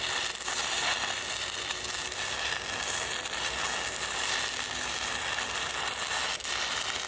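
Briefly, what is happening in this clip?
Stick-welding arc from a 5/32-inch 6011 electrode at about 150 amps on galvanized structural steel: a steady, dense crackling and sizzling as the rod burns through the zinc coating.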